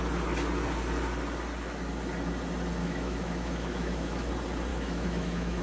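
A camper's fresh-water pump running steadily as water fills a Monomatic recirculating toilet's bowl toward its 4-gallon charge, a steady hum over a hiss of flow; the sound is listened to for a change that marks the tank being full.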